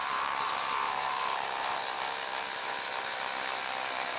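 Ryobi P238 impact driver hammering steadily under load as it backs a long lag screw out of wood.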